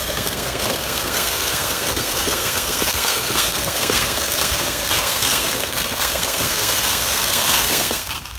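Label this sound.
leaves rustling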